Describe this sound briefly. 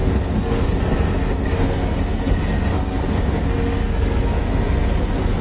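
Truck engine running steadily at highway cruising speed, a constant low drone at an unchanging pitch under road and tyre rumble, heard from inside the cab.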